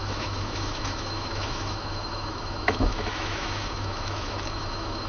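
Thin layer of oil crackling and sizzling quietly in a frying pan as burger buns toast on it. A soft knock about two and a half seconds in as a bun is set down in the pan.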